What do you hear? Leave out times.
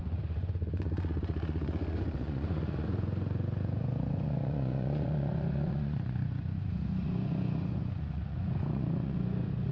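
Onboard sound of off-road riding on a dirt trail: a single-cylinder engine running and revving up and down, with the clatter of the machine over rough ground.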